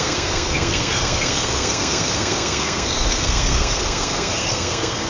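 Outdoor park ambience: scattered short bird chirps over a steady high hiss, with light wind in the leaves.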